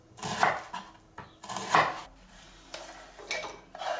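A chef's knife slicing an onion on a bamboo cutting board: two sharp knocks of the blade on the board, about half a second and two seconds in. A softer scraping follows near the end.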